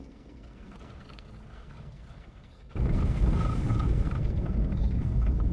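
Minibus engine and road noise while riding up the road; a much louder, deeper rumble cuts in abruptly about two and a half seconds in.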